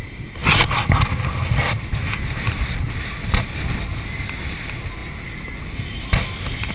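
Wind buffeting the microphone over the steady wash of water along a boat at sea, with a few sharp knocks about a half, three and a half and six and a half seconds in.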